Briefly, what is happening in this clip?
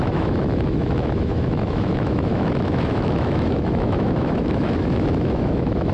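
Motorcycle at high speed on the road: heavy wind rush on the rider's microphone over a steady engine note.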